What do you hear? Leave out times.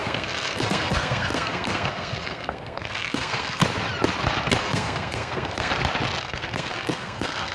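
Fireworks display: aerial shells and firecrackers bursting in rapid, irregular sharp bangs over a continuous din.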